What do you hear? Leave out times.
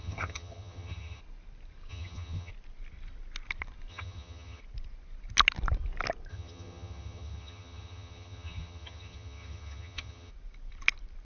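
Seawater sloshing and gurgling around a camera held at and under the surface while snorkeling, heard muffled with a steady low rumble.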